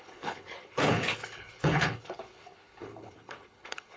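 A wooden aviary door and fittings knocking and banging several times, the loudest bang about a second in, with a duller thud just before two seconds and a smaller knock near the end.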